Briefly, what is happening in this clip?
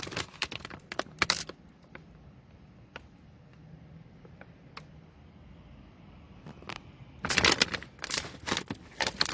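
A foil-lined Wise potato chip bag crinkling as it is handled, in three loud bursts.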